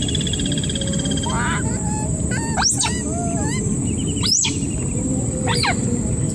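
Baby macaque giving three sharp, shrill squeals that sweep up and down, about a second or two apart. Under them runs a steady high-pitched whine and a low rushing background, with a short trilling call near the start.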